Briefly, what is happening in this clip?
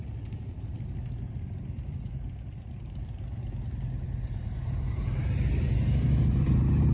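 Several Harley-Davidson V-twin motorcycle engines running and revving, the pitch rising and falling as the bikes pull away and ride.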